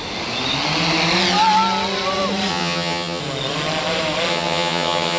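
Splashdrone 3+ quadcopter's electric rotors spinning up: a motor hum that rises in pitch and loudness over the first couple of seconds, then holds steady. A brief wavering higher sound comes at the loudest moment, about one and a half seconds in.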